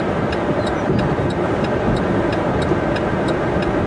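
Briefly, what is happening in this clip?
Steady hum of a vehicle running, heard from inside the cab.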